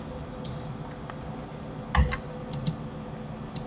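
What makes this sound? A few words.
computer keyboard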